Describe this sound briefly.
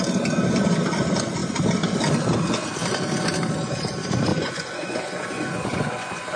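Diesel engine of a Cat 259D3 compact track loader running under load. Its bucket and tracks crunch and scrape through loose gravel as it grades the surface, with a continual crackle of stones.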